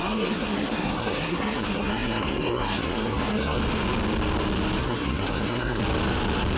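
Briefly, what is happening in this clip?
Staten Island Railway train running, heard inside the car: a steady rumble of wheels and motors.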